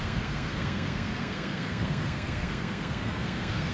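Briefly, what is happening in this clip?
Steady rush of small surf breaking and washing up a sandy beach, with wind on the microphone adding a low rumble.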